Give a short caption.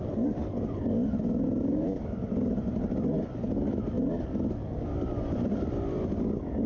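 Yamaha YZ250 two-stroke dirt bike engine being ridden hard.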